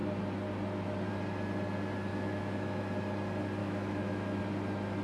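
Steady low electrical hum with fan noise from a rack of running APC Smart-UPS 1500 units, a faint thin high whine joining about a second in.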